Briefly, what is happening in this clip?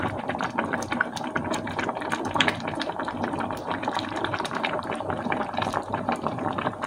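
Thick chanterelle and vegetable stew simmering in an enamel pot, a continuous faint crackle of small popping bubbles. A few sharper clicks stand out.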